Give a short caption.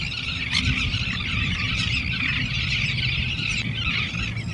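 A large flock of terns calling without pause, a dense chorus of many overlapping high chirps and squawks.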